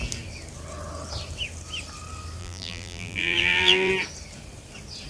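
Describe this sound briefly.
Ducklings peeping faintly, many short high chirps throughout.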